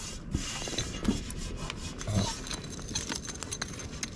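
Light rubbing with scattered small clicks and knocks, over a steady hiss.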